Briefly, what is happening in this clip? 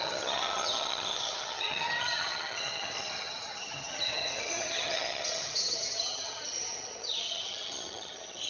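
Basketball game in a large indoor gym: the ball bounces on the court and players' voices call and shout, echoing in the hall.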